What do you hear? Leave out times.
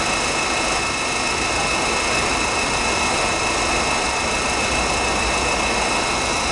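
Zayer KF3000 CNC bed mill running, a steady machine drone with several high, even whining tones over it and a low rumble that swells and fades.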